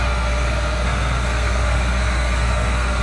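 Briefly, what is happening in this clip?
John Deere 9760 combine and a John Deere tractor running steadily together: a constant deep diesel drone with a steady machinery hum over it.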